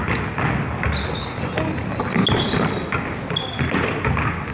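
Basketball bouncing on a hardwood gym floor amid players' sneakers squeaking, with a string of sharp thuds, the loudest about two and a half and four seconds in.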